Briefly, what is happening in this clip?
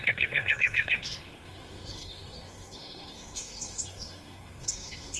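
Small birds singing and calling.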